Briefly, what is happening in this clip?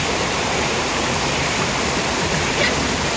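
Cockatoo calling.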